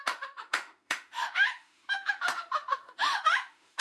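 A woman laughing hard in rapid bursts, broken by several sharp hand claps.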